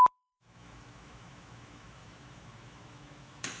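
A 1 kHz TV test tone, the steady beep that goes with colour bars, cuts off with a click about a quarter second in. Faint low background noise follows.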